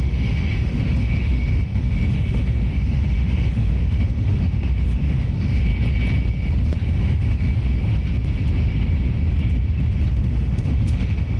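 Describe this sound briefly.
Cabin noise of a Tokaido Shinkansen running at speed.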